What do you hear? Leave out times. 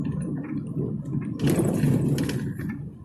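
Low, steady rumble of a car's engine and tyres heard from inside the cabin while driving, with a few sharp knocks along the way.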